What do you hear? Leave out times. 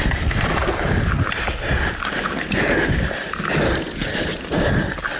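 Mountain bike descending a rough dirt trail at speed: tyres running over loose dirt and roots, with the bike clattering and rattling over bumps, and wind rumbling on the mic.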